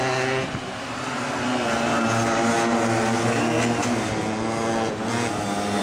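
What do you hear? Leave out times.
Several minimoto pocket bikes racing, their small two-stroke engines whining at high revs, several pitches overlapping and rising and falling as the bikes accelerate and ease off.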